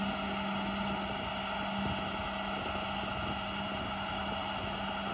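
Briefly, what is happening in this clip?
2008 International 7400 sign-crane truck's diesel engine running steadily and driving the hydraulics while the Elliott Skywalk boom is lowered and retracted, with a steady hum.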